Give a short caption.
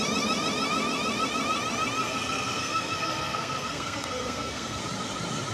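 Electric multiple unit's traction motors whining, several tones together falling slowly in pitch and fading.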